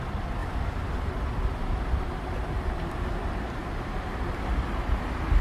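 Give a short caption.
Road traffic on a town street.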